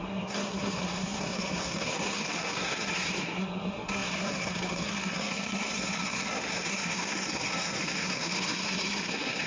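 A turning gouge is cutting into a holly bowl blank spinning on a lathe, giving a steady cutting hiss over the hum of the lathe motor. The cut takes hold about half a second in and lets up briefly a few seconds later.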